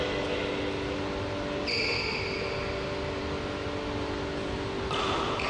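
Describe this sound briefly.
Badminton rally: rackets strike the shuttlecock with sharp cracks.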